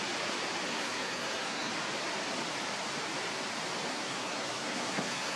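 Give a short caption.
Steady, even hiss of outdoor background noise.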